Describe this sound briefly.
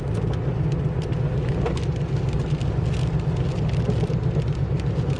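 Steady low drone of a car's engine and tyres on a wet road, heard from inside the cabin while driving.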